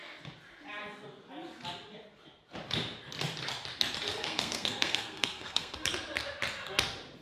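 Tap shoes on a wooden stage floor: a fast, dense run of tap steps starts about two and a half seconds in and ends with one loud stamp about a second before the end.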